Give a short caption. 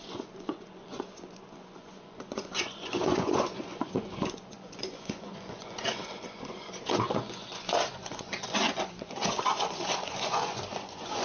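Cardboard box being opened and bubble-wrap padding pulled out: scattered rustles, crinkles and light knocks of packaging being handled.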